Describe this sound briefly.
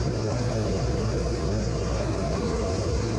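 Steady in-flight cockpit noise of a US Air Force A-10 Thunderbolt II: the continuous drone of its twin General Electric TF34 turbofan engines mixed with rushing air.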